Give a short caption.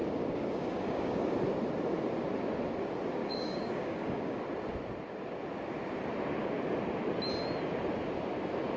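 Steady rush of surf and wind on the beach.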